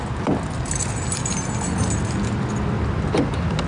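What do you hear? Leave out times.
A bunch of keys jangling in two spells, with several sharp clicks and knocks in between, while getting into a car.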